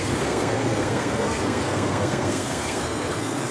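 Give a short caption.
BNSF double-stack container train rolling past close by.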